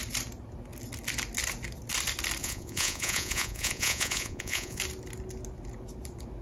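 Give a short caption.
Plastic 3x3 speedcube being turned quickly by hand to scramble it.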